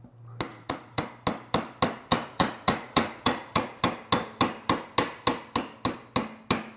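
Hammer driving a nail into a pre-drilled starter hole in scrap wood: a quick, even run of light blows at about four a second, starting about half a second in and stopping shortly before the end.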